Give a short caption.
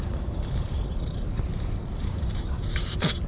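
Ginger tabby cat purring as it is stroked, a low steady rumble.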